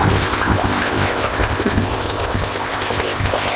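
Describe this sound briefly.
Fast Kenai River current rushing and gurgling steadily around a wading angler close to the microphone.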